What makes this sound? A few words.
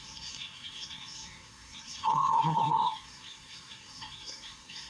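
zebra dove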